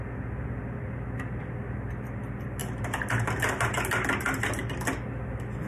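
Quick run of sharp clicks and taps from a paintbrush knocking against something hard, lasting about two seconds from around the middle, over a low steady hum.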